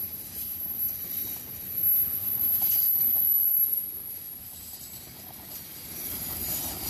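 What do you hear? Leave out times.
Freight train of loaded flatcars rolling steadily past, wheels rumbling on the rails.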